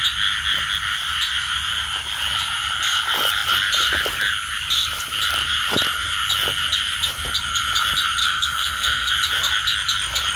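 Frogs calling in a steady chorus from a wet rice field, with a few soft rustles or thuds of movement through the stubble.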